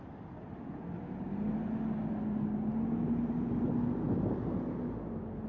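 A motor vehicle going by close on a city street: its noise swells about one and a half seconds in, with a steady low engine tone, then eases near the end.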